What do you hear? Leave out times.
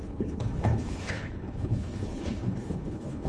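Corrugated cardboard shipping box being opened by hand: soft rubbing and scraping of the cardboard flaps.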